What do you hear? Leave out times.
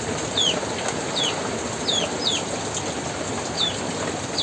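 A small bird chirping over steady rain.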